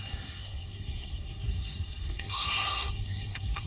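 A lamb bleating once, a single call of under a second about two and a half seconds in, followed by a few short clicks near the end.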